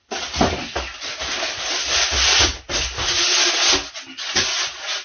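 Cardboard packaging being handled and unpacked, with a long run of rubbing and scraping and a sharp knock a little under half a second in.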